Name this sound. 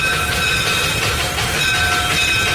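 steam train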